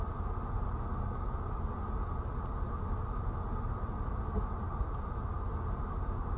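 A stopped car's engine idling, heard from inside the cabin as a steady low rumble, with a faint steady high whine over it.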